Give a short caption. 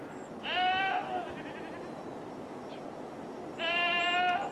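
Farm animal bleating.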